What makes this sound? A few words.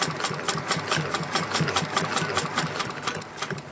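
sewing machine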